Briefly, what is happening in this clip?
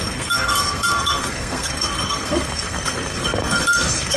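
Several short metallic clinks with a bright ringing tone over a steady hiss of rain.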